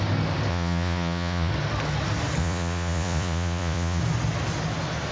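Monster truck engines running steadily at idle, a deep even rumble, over a wash of stadium crowd noise.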